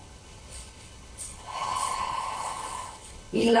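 A woman's slow yoga breath out, faint and steady for about a second and a half, starting a little before the middle. A few words of speech begin just before the end.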